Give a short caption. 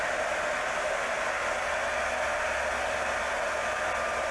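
Handheld hair dryer running steadily: a constant rushing blow of air with a faint steady whine.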